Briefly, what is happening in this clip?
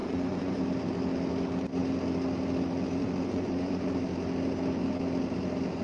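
Steady machine hum: a low drone over an even hiss.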